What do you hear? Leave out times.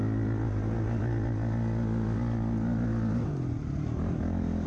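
Dirt bike engine revving up and down as the rider accelerates and rolls off the throttle on a dirt trail.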